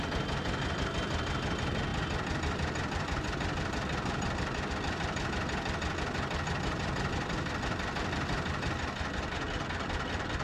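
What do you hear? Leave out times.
Motor-driven sugarcane juice crusher running steadily, with a fast even rhythm, as cane stalks are fed through its rollers.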